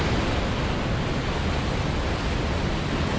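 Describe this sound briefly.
Waterfall and whitewater rapids rushing in a steady, unbroken roar of water noise.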